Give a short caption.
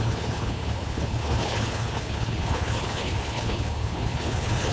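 Steady, continuous rushing roar of gas blowing out of a well at a drilling rig during a blowout, with a deep rumble underneath and no break.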